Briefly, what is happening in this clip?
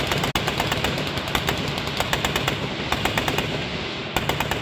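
Many machine guns firing at once in long, overlapping automatic bursts, a dense continuous rattle of fire.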